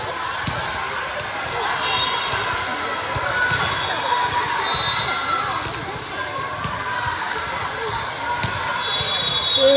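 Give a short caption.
Busy volleyball hall ambience: balls thudding on the floor and off hands across the courts, over a crowd of many voices.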